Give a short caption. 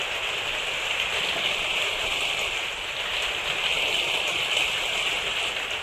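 Masking tape being peeled slowly off drawing paper: a faint, steady hiss.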